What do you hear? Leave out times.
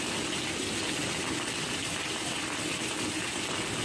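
Steady rain: an even hiss of falling water with fine patter, starting abruptly and cutting off suddenly.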